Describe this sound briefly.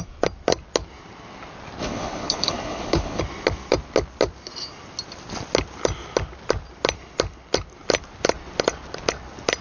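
Small hammer striking a copper strip wrapped on a steel rod over an anvil, cold forging.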